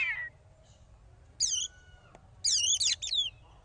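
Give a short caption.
Oriental magpie-robin (kacer) calling in about a dozen short, separate bursts. Some are whistled notes that fall in pitch; others are very high, rapid fluttering notes. This is the agitated 'konslet' calling used as a lure to set rival magpie-robins calling.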